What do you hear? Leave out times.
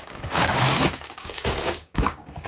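Diamond painting kit being unpacked.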